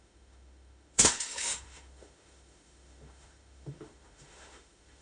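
A single sharp metallic clank with a short ring about a second in: a 6mm ball from a slingshot striking the dangling tin can target. A few faint knocks follow.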